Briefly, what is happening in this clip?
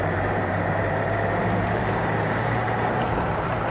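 BMW E21 323i's 2.3-litre straight-six running steadily on the move, with wind and road noise in the open-topped cabin.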